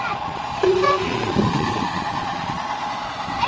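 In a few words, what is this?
horn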